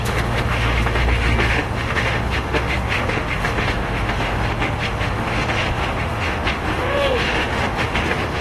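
Ducks calling with a few quacks over a steady wash of background noise, the clearest a single rising-and-falling call about six and a half seconds in. A low hum stops about one and a half to two and a half seconds in.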